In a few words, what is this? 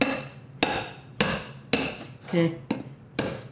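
knife chopping wood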